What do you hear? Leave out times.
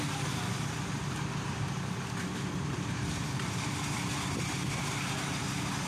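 Diesel engine of a Carmix self-loading concrete mixer running at a steady speed, driving the mixing drum as it discharges concrete down its chute.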